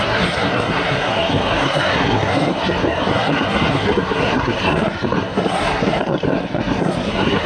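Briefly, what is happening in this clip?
Boeing 737-300's CFM56 jet engines running during the landing rollout.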